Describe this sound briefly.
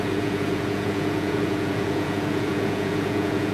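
Steady machine hum: an even whoosh of running air with a couple of steady low tones, like a fan or ventilation unit running.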